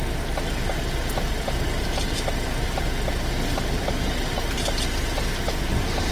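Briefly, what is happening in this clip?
Steady low rumble of thunderstorm wind, with light scattered tapping, typical of rain, through it.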